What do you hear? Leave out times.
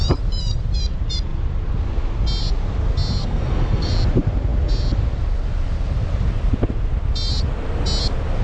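Wind buffeting the microphone in flight, over it a paragliding variometer beeping, the sign of climbing in lift.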